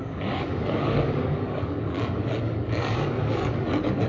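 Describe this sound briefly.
Monster truck engine running loud and revving, its pitch rising and falling as the driver works the throttle.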